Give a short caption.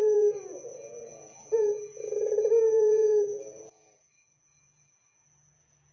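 Barbary dove (puter) cooing loudly over and over.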